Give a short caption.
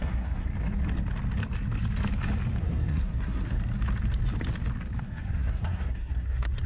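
Wind rumbling on the microphone, tyre noise and frequent clicks and rattles as a Cube Stereo Hybrid 160 full-suspension electric mountain bike runs fast downhill over a dirt, leaf and gravel trail.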